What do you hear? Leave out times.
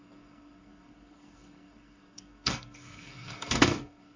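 Asus DVD drive's tray closing with a Windows 7 disc on it: a sharp click, a short sliding whir.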